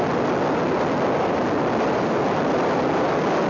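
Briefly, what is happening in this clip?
A stock Subaru WRX's turbocharged flat-four engine and the wind rush at track speed, heard through a camera on the bonnet as a dense, steady roar.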